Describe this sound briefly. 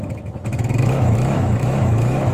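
Kawasaki Barako 175's single-cylinder four-stroke engine running at idle, its speed rising and falling a little.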